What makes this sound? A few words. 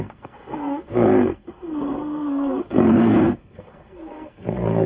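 robin; rhinoceros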